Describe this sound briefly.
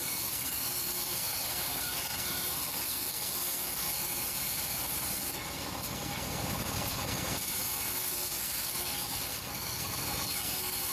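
Homemade engine-driven bandsaw sawmill ripping teak, the blade giving a steady rasping hiss through the wood over the running machine. It eases off briefly a few times between cuts.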